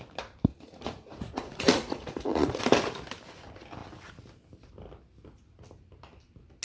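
Rustling and crinkling noise, loudest for about a second from two seconds in, among scattered light clicks and a sharp click near the end.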